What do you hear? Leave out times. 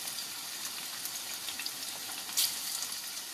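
Battered chicken pakora pieces deep-frying in hot oil, a steady sizzle with a few sharp crackles. The sizzle grows louder as more pieces are lowered in.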